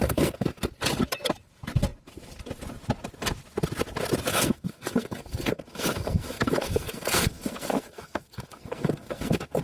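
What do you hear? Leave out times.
Gloved hands handling an RV power converter and its wiring: an irregular run of clinks, knocks, scrapes and rustling as the unit and cables are moved into place.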